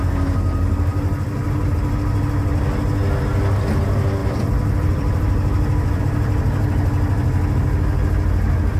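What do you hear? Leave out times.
Fuchs 301 cable excavator's engine running steadily while the machine digs, heard from inside the cab.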